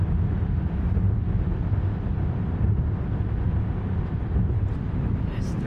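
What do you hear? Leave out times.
Steady road and engine noise inside a moving car's cabin at freeway speed, a continuous low rumble with no change in pace.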